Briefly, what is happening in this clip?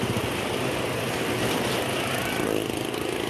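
Motorcycle and small-car engines running hard as the vehicles circle the vertical wooden wall of a Well of Death.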